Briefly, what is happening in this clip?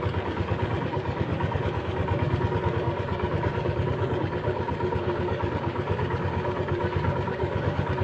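Small wooden fishing boat's engine running steadily at trolling speed, a constant-pitched drone that does not rise or fall.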